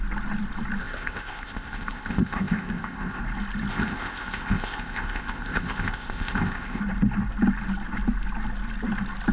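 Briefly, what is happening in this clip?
Sabot sailing dinghy under way in choppy water: a steady rush of water along the hull, with frequent slaps of waves against it.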